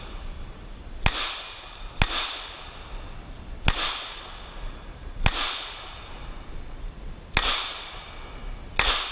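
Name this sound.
gunshot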